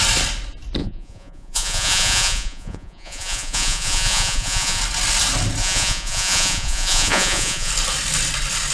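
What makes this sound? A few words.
ratchet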